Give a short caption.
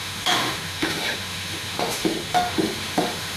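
Metal spatula scraping and knocking against a wok in irregular strokes while stir-frying fish in chilli sambal, over a steady frying sizzle.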